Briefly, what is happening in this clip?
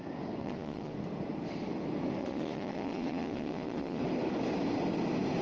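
Metro train moving off along the platform.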